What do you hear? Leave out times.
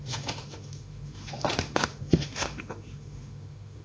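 Tarot deck being shuffled by hand.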